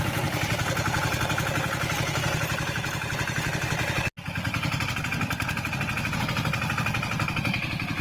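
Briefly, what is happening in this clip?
Two-wheel walking tractor's engine running steadily with a rapid, even putter as it pulls a riding trailer.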